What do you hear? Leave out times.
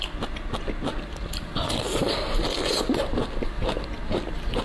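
Close-miked biting and chewing of crisp pickled bamboo shoots: a dense run of wet crunching crackles.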